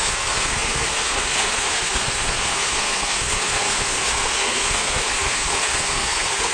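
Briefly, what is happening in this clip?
Vertical high-speed film slitter-rewinder running at speed, with film winding onto the rewind shafts: a steady, even running noise that holds without change.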